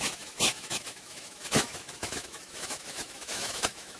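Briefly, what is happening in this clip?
Honeybees buzzing over an opened hive.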